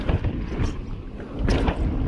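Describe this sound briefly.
Mountain bike (Specialized Stumpjumper Evo) descending a dirt trail: wind rushing over the microphone and the tyres rolling on dirt, with sharp knocks and rattles as the bike hits bumps.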